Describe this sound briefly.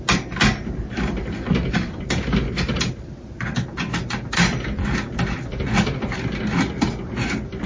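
Screwdriver turning the mounting screws of a desktop PC's CPU heatsink: irregular light clicks and ticks of metal on metal, a few sharper than the rest.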